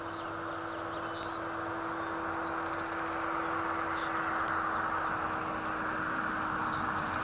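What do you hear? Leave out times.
Outdoor rural ambience: short bird chirps and a few buzzy trills over a steady hum.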